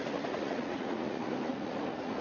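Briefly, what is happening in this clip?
Double-stack container train's loaded well cars rolling past close by: steady wheel-on-rail rumble and rattle.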